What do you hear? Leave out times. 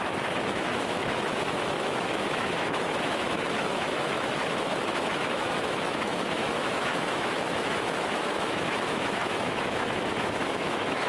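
Steady rush of road and wind noise from a car driving at speed, even and unchanging throughout.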